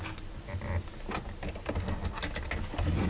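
Chipboard being handled on a paper trimmer, with scattered light clicks. Near the end comes the louder sound of the trimmer's score-blade carriage sliding along its rail, scoring the chipboard.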